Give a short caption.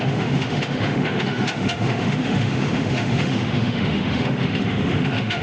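Park toy train's carriages rolling along the track: a steady low rumble with scattered clicks from the wheels running over the rails.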